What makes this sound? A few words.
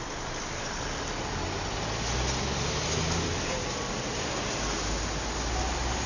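road traffic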